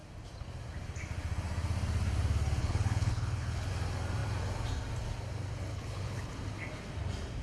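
Low outdoor rumble that swells about two seconds in and eases off after a few seconds, with a few faint short chirps on top.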